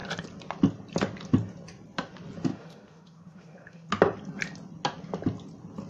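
Wooden spoon stirring raw chicken pieces through thick tomato sauce in a stainless steel pot: wet squelches and irregular knocks of the spoon against the pot, a few a second.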